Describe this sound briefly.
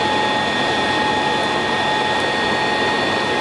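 Helicopter cockpit noise in flight, climbing after take-off: an even rush of noise with several steady, high whining tones held level.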